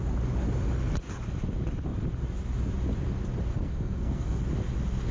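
Wind buffeting the microphone over open water, a steady loud rumble, with one short knock about a second in.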